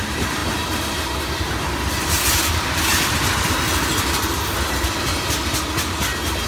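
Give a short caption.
Norfolk Southern freight train of tank cars rolling by at close range.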